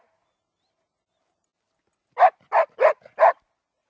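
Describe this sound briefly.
Weimaraner barking in short runs of two to four barks.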